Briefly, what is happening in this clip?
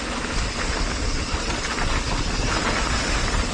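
Wind buffeting the microphone over the rumble and rattle of a mountain bike rolling fast down a dirt trail, with a few sharp knocks from the bike.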